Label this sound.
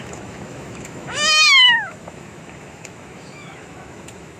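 cat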